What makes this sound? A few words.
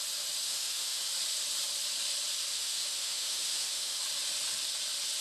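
frying fish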